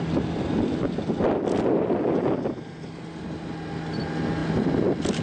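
Kominato Railway KiHa 200 diesel railcar approaching, its diesel engine running with a low steady hum. Wind gusts buffet the microphone twice, once under two seconds in and again near the end.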